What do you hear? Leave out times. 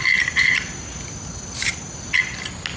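Steady high-pitched drone of insects.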